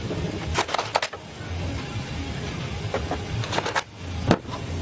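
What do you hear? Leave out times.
A few light clicks and knocks as Blum drawer parts, a white panel and an aluminium extrusion, are handled and fitted on a workbench.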